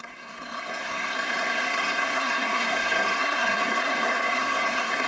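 Audience applauding: a few scattered claps, then the applause swells over about a second into a steady, loud wall of clapping.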